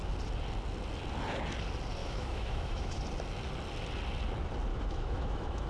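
Wind rushing over the camera microphone on a moving road bike, a steady low rumble, with the hiss of the tyres on the pavement mixed in.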